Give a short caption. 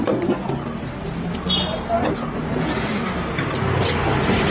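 A knife chopping and cutting through a large snapper on a wooden log chopping block, with a few sharp knocks.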